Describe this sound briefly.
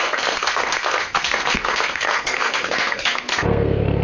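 Eurocopter X3 hybrid helicopter in flight.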